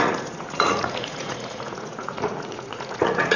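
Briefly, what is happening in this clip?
Thin fish curry gravy simmering in a kadai with a soft, steady bubbling and sizzling.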